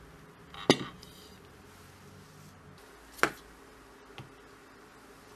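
Crockery being set down on a table: a sharp ceramic clink about half a second in, another a couple of seconds later, and a lighter tap as a coffee mug is put down, over faint room tone.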